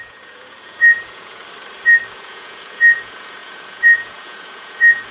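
Film-leader countdown beeps: six short high beeps, one each second, over a steady hiss.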